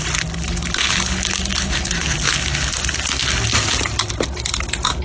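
Bubble wrap crinkling and crackling as it is pulled open and cut with a box cutter, in a quick run of irregular sharp crackles.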